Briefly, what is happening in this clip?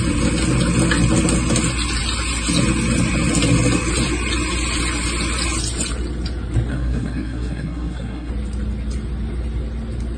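Kitchen tap running into a sink, splashing unevenly as food is rinsed under it.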